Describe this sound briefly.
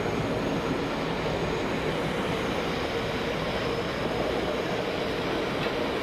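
Loaded oil tank wagons of a freight train hauled by a Class 60 diesel rolling steadily past: a continuous rush and rumble of wheels on rail.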